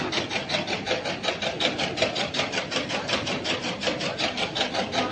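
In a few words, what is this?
machine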